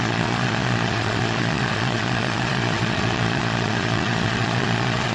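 A steady low hum of room background noise, unchanging throughout, with no other events.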